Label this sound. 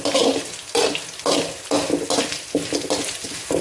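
stir-frying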